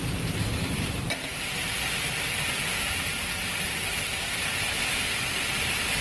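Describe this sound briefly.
Diced vegetables stir-frying in olive oil in a nonstick pan: a loud, steady sizzle with a few clicks of the spatula.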